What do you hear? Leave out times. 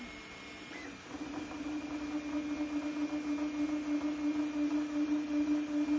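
Elegoo Neptune 4 Plus 3D printer running a fast print in sport mode. Its motors whine in short tones that change pitch.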